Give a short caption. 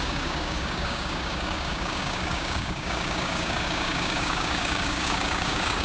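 Heavy diesel engines of fire engines running as they drive slowly past in a line, a steady rumble.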